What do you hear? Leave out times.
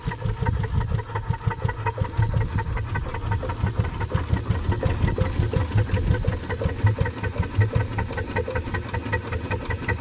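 A 3-inch scale Fowler R3 showman's live-steam engine running on the move, its exhaust beating in a quick, even rhythm.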